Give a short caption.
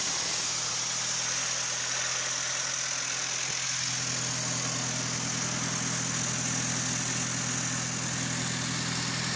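Diesel engine of a Husqvarna FS 4800 D walk-behind concrete saw running steadily.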